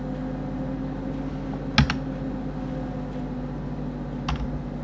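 Computer keyboard keys struck a few times: a quick double click about two seconds in and a single one near the end. Under the clicks runs a steady low hum.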